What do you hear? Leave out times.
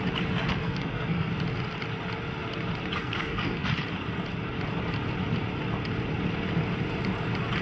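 Small motorised rail trolley running along narrow-gauge track: a steady engine and running noise.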